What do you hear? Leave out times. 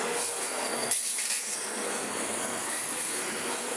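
Steel wheels of a double-stack intermodal container train's well cars running past on the rails right alongside.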